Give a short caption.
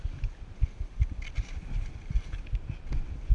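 Skis sliding and scraping over packed snow, with wind buffeting the camera's microphone.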